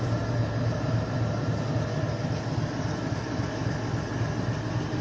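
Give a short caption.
Indian Railways WDG4G diesel-electric locomotive running steadily as it rolls past with its goods train.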